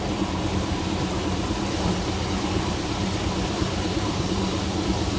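Hot oil sizzling and bubbling steadily around spring rolls deep-frying in a pan.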